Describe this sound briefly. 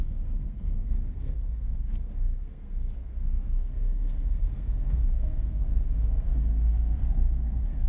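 Steady low rumble of a car rolling slowly over cobblestone paving: tyre and road noise.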